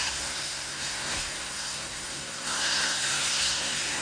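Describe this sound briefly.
A Dyson DC21 canister vacuum runs with its air-driven turbine brush tool working over a fabric couch cushion. The rush of suction swells louder several times as the tool is moved and lifted, and the turbine brush bogs down a little under the load.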